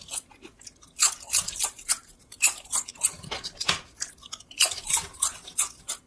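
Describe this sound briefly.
Crisp fried potato chips being bitten and chewed close to the microphone.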